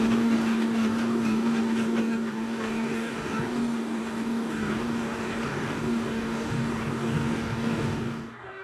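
Vitamix blender running at a steady pitch, pureeing chunks of onion, peppers and chilies into a smooth sauce. The motor stops near the end.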